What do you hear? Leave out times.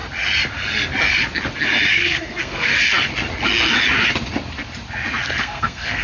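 A flock of egg-laying ducks quacking.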